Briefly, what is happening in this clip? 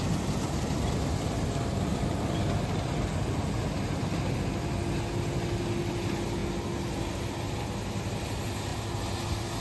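Lexion 560 combine harvester running as it cuts soybeans, a loud, steady heavy machine drone.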